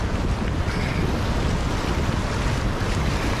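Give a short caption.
Steady rushing of whitewater in a river rapid, with heavy wind buffeting on the microphone that adds a low rumble.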